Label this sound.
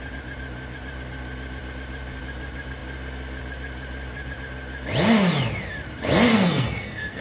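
motorcycle engine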